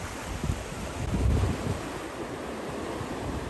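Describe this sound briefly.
Ocean surf washing in at the shoreline.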